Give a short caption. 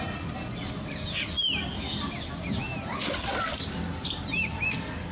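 Small birds chirping with short, repeated arched calls over a low background noise.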